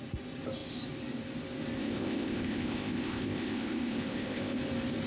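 Steady mechanical whir of a CNC machine as its Z axis is jogged slowly by handwheel toward the home marks, rising slightly over the first second or two, with a small click just after the start.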